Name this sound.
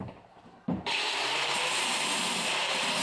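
power tool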